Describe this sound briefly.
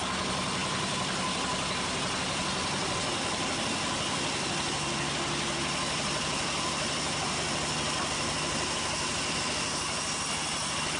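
Sawmill bandsaw and its drive engine running steadily as the blade rips lengthwise through a teak log: one continuous loud mechanical din with no breaks.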